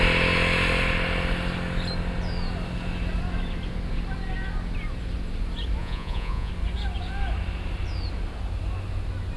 Zhonghua Rd., Dayuan Dist., Taoyuan City - Landing
Landing, birds sound, traffic sound, Near the airport
Dayuan District, Taoyuan City, Taiwan, 18 August 2017, 15:43